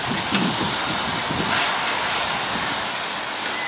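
Steam locomotive letting off a steady hiss of steam as it moves slowly along the track, with some uneven low rumble in the first couple of seconds.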